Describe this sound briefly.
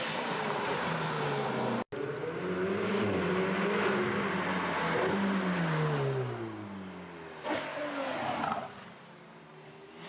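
Ferrari sports car engines revving hard and accelerating, the engine note climbing and dropping as the cars shift gears.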